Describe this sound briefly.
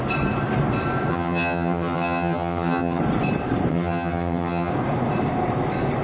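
EMD GP7 and other GP-series diesel locomotives running as they move through the yard, with steady engine and rail noise.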